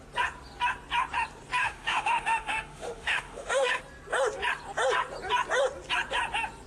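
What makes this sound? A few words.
animal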